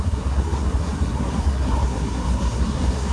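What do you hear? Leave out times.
Cabin of a Stadler GTW diesel light rail car under way: a steady low rumble of the running train.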